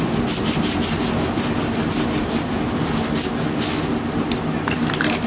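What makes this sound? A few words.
sprinkles shaker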